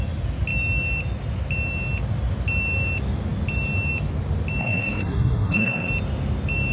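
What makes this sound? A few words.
gas leak detector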